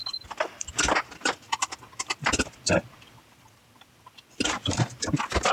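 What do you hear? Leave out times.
Light, scattered clicks and taps from handling a small circuit board and soldering resistor leads into it with a soldering iron.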